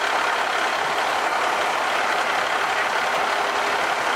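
Fire engine's diesel engine idling with a steady, unchanging drone.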